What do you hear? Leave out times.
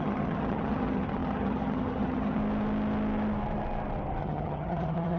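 Car engine running hard at high revs, heard from inside the cabin over tyre and wind noise.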